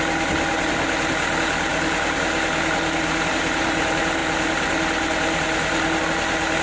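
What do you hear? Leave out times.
Band sawmill running steadily, its motor and band blade turning with no cut being made.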